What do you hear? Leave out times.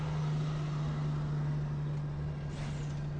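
Road train passing on a gravel track.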